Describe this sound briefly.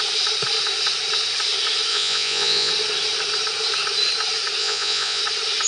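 Steady forest background hiss with short, high, thin bird calls several times.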